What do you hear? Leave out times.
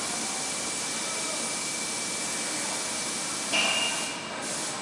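CNC lathe turning a metal flange: a steady loud hiss with a thin high whine.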